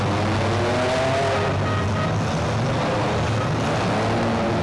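Several demolition-derby SUV, pickup and minivan engines revving at once, loud and continuous, their pitches rising and falling as the vehicles manoeuvre.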